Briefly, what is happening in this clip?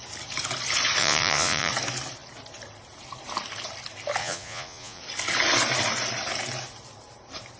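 Large tractor sponges squeezed and wrung in a sink of soapy water, with water streaming out of them and splashing back into the basin.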